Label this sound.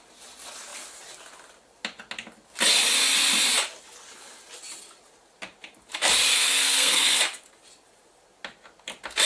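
power drill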